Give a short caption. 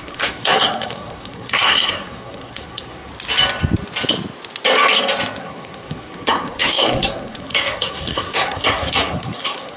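A metal tool poking and stirring lump hardwood charcoal through the steel cooking grate of a Weber kettle grill: irregular clinks and scrapes of metal on the grate, and charcoal lumps knocking together.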